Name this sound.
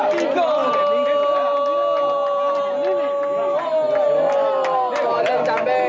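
commentator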